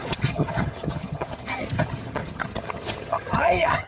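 Irregular thuds and scuffs of people moving on a dirt trail, with a short shout near the end.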